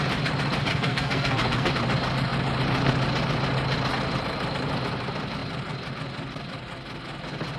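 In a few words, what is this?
car engine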